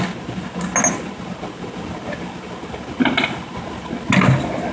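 Fidget spinners clicking and clacking against one another and the wooden tabletop as they are stacked, four separate short clacks spread out with quiet between.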